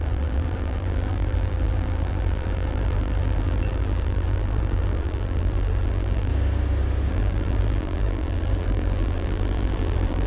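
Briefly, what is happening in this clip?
Heavy diesel engines of a CAT AP655F asphalt paver and a dump truck running steadily as the truck tips asphalt into the paver's hopper.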